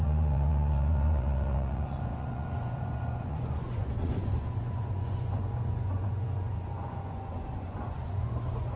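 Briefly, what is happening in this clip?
Volvo B9TL double-decker bus's six-cylinder diesel engine heard from inside the cabin, pulling with a deep, steady drone and a fainter whine that rises and falls.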